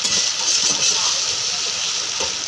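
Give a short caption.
Onion-tomato masala sizzling in hot oil in a frying pan while a steel spatula stirs it, with small scrapes and clicks of the spatula against the pan.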